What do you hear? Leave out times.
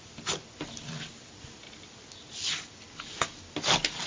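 Light, fluffy cloud dough slime being stretched, squeezed and pressed by hand, giving scattered short, soft crackles and sticky squishes.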